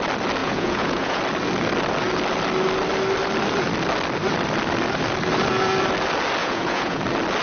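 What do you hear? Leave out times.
Wind rushing over the microphone of a Honda CBR1000RR ridden at speed, a steady noise that covers most of the sound. The bike's inline-four engine note runs faintly beneath it, shifting in pitch a couple of times.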